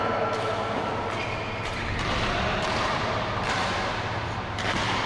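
Badminton rackets striking shuttlecocks: sharp knocks at irregular intervals, several in a few seconds, echoing in a large hall over a steady low hum.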